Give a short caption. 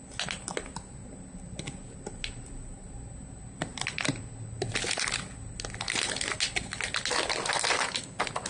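Plastic Orion Choco Pie wrappers and other candy packets crinkling as hands rummage through and handle them, in irregular bursts with short pauses.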